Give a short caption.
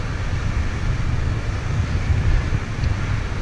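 Wind buffeting the climber's camera microphone as a steady low rumble.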